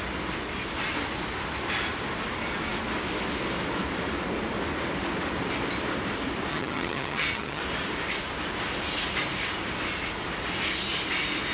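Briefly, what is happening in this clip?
High-sided freight cars of a long freight train rolling steadily past: a continuous rumble of wheels on rail.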